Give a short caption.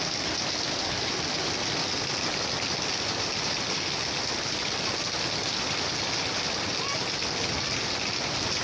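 Steady rain falling on garden plants, wet ground and puddles: an even, unbroken hiss of drops.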